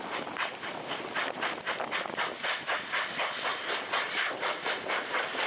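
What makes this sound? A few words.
steam locomotive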